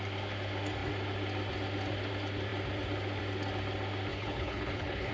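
Metal lathe running under a cut, its tool turning down a stainless steel shaft: a steady motor hum with the noise of the cut.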